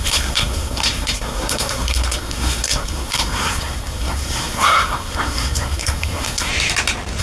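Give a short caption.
Irregular sharp clicks and taps of a screwdriver working the screw terminals of a plastic motor contactor while wires are fastened in.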